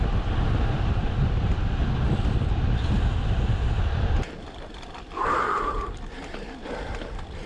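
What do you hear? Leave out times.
Wind rumbling on the microphone of a camera riding along on a road bike at speed.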